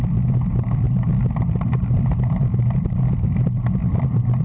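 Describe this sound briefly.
Steady low wind rumble on a bike-mounted action camera's microphone while riding at race speed in a bunch.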